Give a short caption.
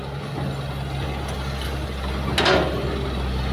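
Diesel engines of a Kobelco hydraulic excavator and a dump truck running steadily.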